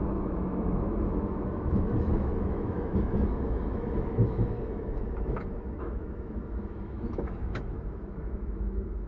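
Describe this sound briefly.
TW6000 tram slowing to a stop.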